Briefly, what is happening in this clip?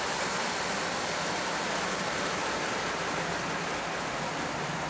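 Two Boucher 2100 standard gauge tinplate locomotives, double-headed, running with a freight train. Their wheels on the metal three-rail track and their electric motors make a steady, dense clatter that stays at much the same level throughout.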